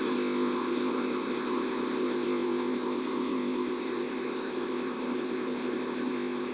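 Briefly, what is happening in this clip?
Steady, loud test noise, a hiss like static, played through a car's sound system while it is being tuned. There is almost nothing below the lower midrange.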